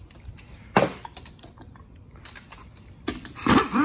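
Small clicks and taps of hands working the connectors and solenoids on a 4L60E automatic transmission's valve body, with one sharp knock about a second in and a louder metallic clatter near the end.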